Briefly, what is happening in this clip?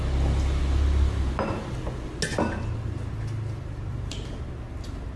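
Drinking vessels, steel tumblers and a ceramic cup, knocking down on a table.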